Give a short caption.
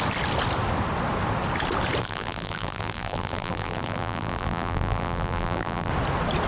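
A hooked fish splashing at the surface of the river, in two spells of crackling splashes, over flowing water.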